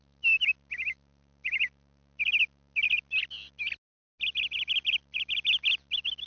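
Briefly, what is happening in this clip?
Bird chirps and calls.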